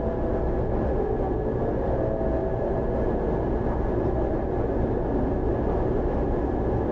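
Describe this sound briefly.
Steady hum of a Kintetsu 8810 series electric train standing with its onboard equipment running, heard inside the car, with a constant high whine over a low drone and no wheel clatter.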